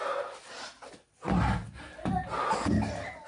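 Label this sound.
coughing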